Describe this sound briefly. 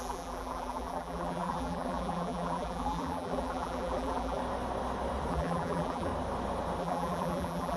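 A Freightliner Cascadia semi tractor's diesel engine running as the truck backs up, growing louder as it nears.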